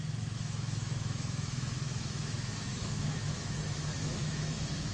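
A steady low engine rumble with a light hiss above it, holding even throughout.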